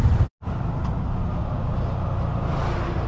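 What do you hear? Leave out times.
Auto-rickshaw (tuk-tuk) engine running and road noise heard from inside its open cabin while driving, a steady low rumble.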